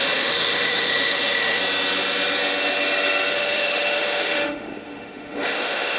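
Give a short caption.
A combined grain-grinding and hulling mill running steadily under load, giving out flour: a constant whine and hum with an even hiss.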